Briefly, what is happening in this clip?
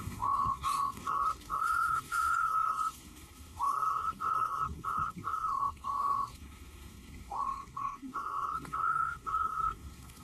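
A person whistling a tune in short phrases with pauses between them. Each phrase opens with an upward slide into a run of held notes.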